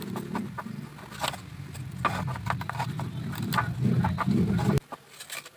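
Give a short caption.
Light irregular clicks and taps of thin bamboo sticks being handled and fitted into a bamboo bird-cage frame.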